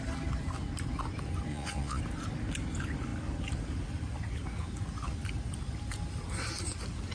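A person chewing food with the mouth closed, with scattered small wet clicks over a steady low background hum.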